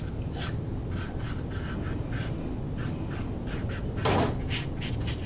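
Watercolour brush dabbing and flicking short grass strokes onto paper: a quick, uneven series of soft scratches, with one louder thump about four seconds in.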